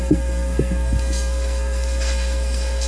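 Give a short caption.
Steady electrical hum on the microphone feed, with a few faint knocks and rustles from desk handling.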